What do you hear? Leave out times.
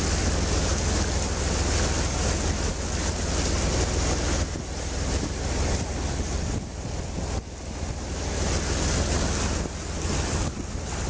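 Wind buffeting the microphone on a moving river tour boat: a steady low rumble with a rushing hiss over it that swells and dips with the gusts.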